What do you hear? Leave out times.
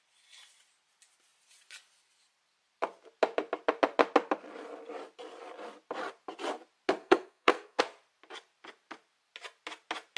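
A hand tool scraping and scoring through thick acrylic paint on a wooden panel: quick, repeated strokes in two long runs with a short pause between them.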